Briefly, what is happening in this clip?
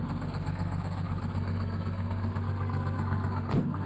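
1959 GMC truck's supercharged two-stroke Detroit Diesel held at high revs.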